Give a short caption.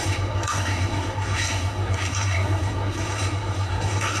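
Hand mixing and kneading damp semolina and sugar with milk in a steel bowl: soft, crumbly squishing and rustling.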